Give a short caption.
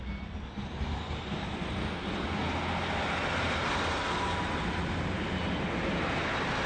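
Class 156 Super Sprinter diesel multiple unit passing close by: a low rumble from its underfloor diesel engine under the rush of wheels on rail.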